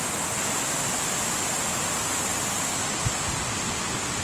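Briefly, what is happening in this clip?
Rain falling steadily on trees and leafy undergrowth, a dense, even hiss.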